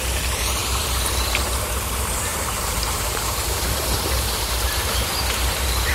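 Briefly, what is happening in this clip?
Shallow river water flowing and trickling steadily, with a low rumble underneath.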